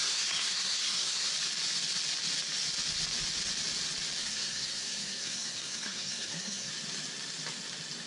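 Water sizzling into steam on the hot steel plate of a 17-inch Blackstone griddle around a basting dome, loud at first and dying away steadily as the water boils off. A single light click just before the end as the steel dome is taken hold of.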